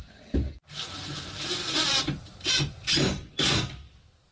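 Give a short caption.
Cordless drill driving screws into steel hinges on a plywood bed platform, in several short bursts. The first, longer burst falls in pitch as the motor winds down.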